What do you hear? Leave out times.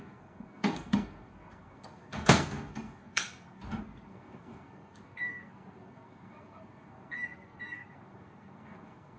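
Plastic cooker knocking as it is set into an LG microwave oven.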